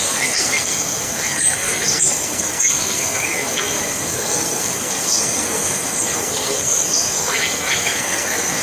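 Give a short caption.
Tropical rainforest ambience: many birds calling and chirping, including short, quick falling whistles, over a steady high-pitched insect drone.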